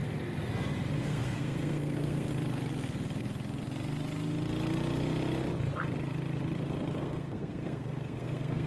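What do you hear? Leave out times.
Small motorcycle engine running under way, its pitch rising and falling in stretches as it speeds up and eases off. A few short sharp sounds are scattered through it.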